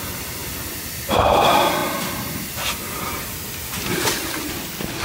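Mostly quiet, with one short breath-like exhale about one and a half seconds in that fades away, and a couple of faint handling noises after it.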